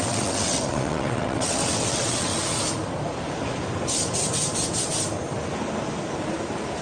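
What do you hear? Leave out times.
Compressed-air paint spray gun hissing in bursts.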